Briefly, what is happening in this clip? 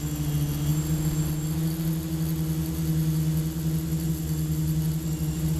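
Quadcopter's electric motors and propellers humming steadily in flight, picked up close by the camera on board, with a thin high whine over a low, even tone.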